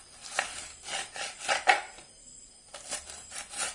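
A knife sawing through the tough rind of a pineapple wedge on a cutting board: a run of irregular short scraping strokes.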